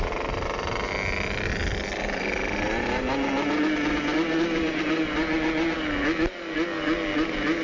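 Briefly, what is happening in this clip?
Two-stroke motorcycle engines running at riding speed over wind and road noise.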